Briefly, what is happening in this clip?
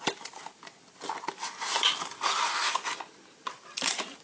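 Cardboard perfume box being opened by hand: light scrapes and clicks as the inner paperboard tray is pushed out of its sleeve.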